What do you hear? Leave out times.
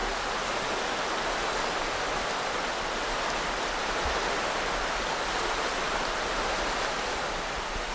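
River water flowing steadily, an even rushing with a low rumble underneath.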